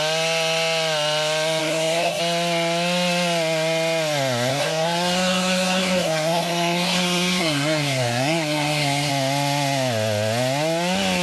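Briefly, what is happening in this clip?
Two-stroke chainsaw at full throttle ripping lengthwise through a large wood round. Its engine note dips and recovers again and again as it bogs in the cut.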